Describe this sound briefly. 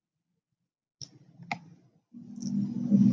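Silence.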